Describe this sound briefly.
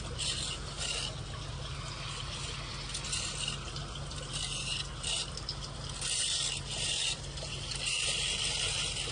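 Flood water from the street trickling and pouring into a cleared storm drain, with short louder splashing rushes now and then.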